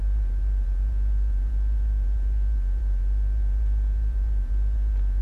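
Steady low electrical hum with a faint hiss and a thin, steady high-pitched whine: the background noise of the recording setup, with nothing else happening.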